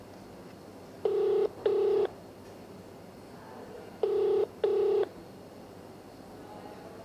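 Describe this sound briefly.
Telephone ringback tone from a smartphone's loudspeaker.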